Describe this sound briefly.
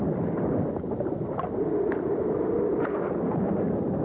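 Turbulent water in a low-head dam's recirculating hydraulic, heard from a camera tumbling underwater in the backwash. It is a loud, steady, deep rumble with a few faint clicks.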